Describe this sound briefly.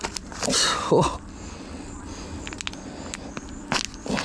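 Plastic bottle of rotting bait being stabbed with a knife: the plastic pops and crackles in sharp, irregular clicks.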